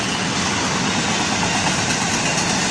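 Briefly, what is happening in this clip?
CSX intermodal freight train's cars rolling past, a steady loud rumble and clatter of wheels over the rails with no let-up.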